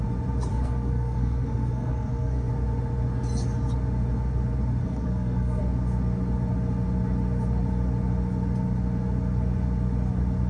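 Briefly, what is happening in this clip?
Cabin noise of a Bombardier CRJ-900 taxiing: a steady low rumble and whine from its rear-mounted General Electric CF34 turbofans at taxi power.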